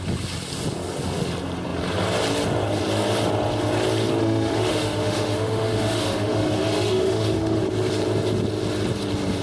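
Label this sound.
outboard motor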